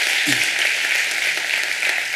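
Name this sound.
applause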